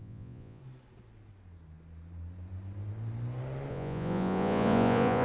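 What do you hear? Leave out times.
BMW 335i twin-turbo N54 inline-six with CTS Stage 2+ turbos and catless downpipes, accelerating hard in a drive-by. The engine note climbs in pitch and grows loud as the car nears.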